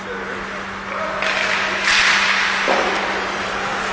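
Ice hockey rink ambience during play: a steady low hum under faint distant voices. About one and a half seconds in, a broad hiss of play on the ice rises, is loudest in the middle and then eases off, with one light click near the end.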